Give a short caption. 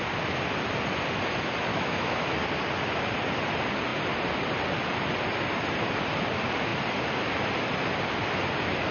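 HITECO 6 kW, 18000 RPM spindle of a CNC router cutting patterns through a white-laminated board: a loud, even hissing cutting noise with a faint steady high whine.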